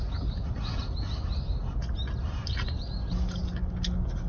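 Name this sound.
bird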